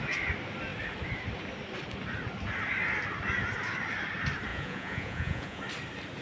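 Crows cawing several times, the loudest calls about three seconds in, over a faint background.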